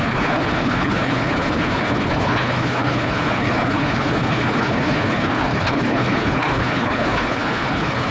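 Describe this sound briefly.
Fire engine running steadily with a low hum, its pump working at a rectory roof fire. Sharp knocks cut through it.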